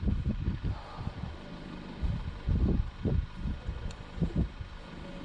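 Wind buffeting the microphone in irregular low gusts.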